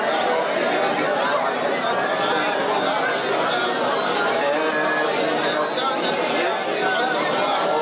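Many men's voices reading the Qur'an aloud at the same time, each at his own pace, so the recitations overlap into one continuous babble with no pauses.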